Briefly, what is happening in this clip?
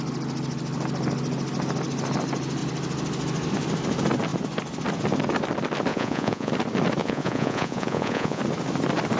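A light helicopter's engine and rotor heard from inside the cabin during low flight.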